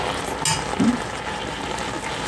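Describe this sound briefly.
Metal spoon clinking and scraping against a stainless steel pan while rice cakes and cabbage are stirred.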